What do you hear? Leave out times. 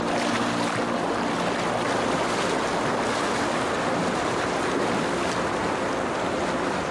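Shallow creek water rushing steadily.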